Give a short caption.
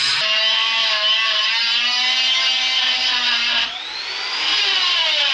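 Small electric angle grinder running against metal clamped in a vise, its whine dipping and recovering in pitch as it is pressed into the work.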